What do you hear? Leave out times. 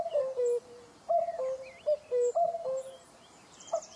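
Common cuckoo calling its two-note 'cuckoo'.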